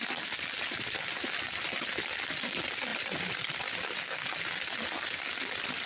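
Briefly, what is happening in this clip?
Drizzle pattering steadily on the tent: a dense crackle of small drops over a soft hiss.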